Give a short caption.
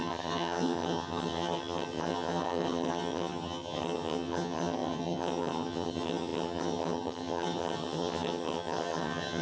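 Red LHB passenger coaches running past at speed, their wheels clattering rapidly over the rail joints in a steady clickety-clack.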